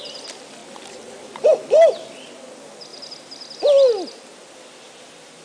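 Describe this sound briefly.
Imitated northern spotted owl four-note contact call: one short hoot, a quick pair of hoots.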